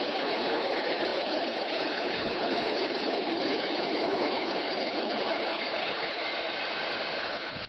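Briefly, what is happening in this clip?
Steam-locomotive-hauled passenger train passing close by, a loud continuous rush of locomotive and coaches rolling on the rails.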